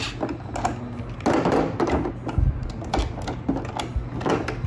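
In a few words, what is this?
toy screwdriver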